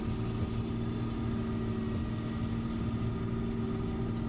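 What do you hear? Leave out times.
Combine harvester running steadily while harvesting: a constant engine and machinery drone with a strong, unchanging low hum.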